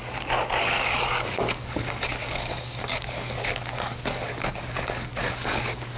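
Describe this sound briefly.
Scissors snipping through paper-backed Heat Bond fusible web, with faint irregular snips and paper crinkling as the sheet is handled, over a low steady hum.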